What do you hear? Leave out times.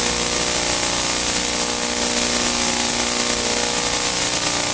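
Steady hiss with a low electrical hum and no other sound: the background noise of the recording or broadcast line.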